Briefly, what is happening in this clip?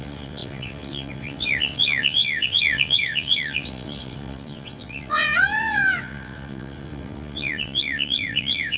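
Birds chirping.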